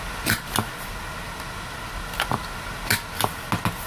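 Handheld corner-rounder punch snapping sharply as it cuts the corners off a cardstock-backed paper postcard, two loud snaps about half a second and three seconds in, with lighter clicks and taps between and near the end as the punch is handled and set down.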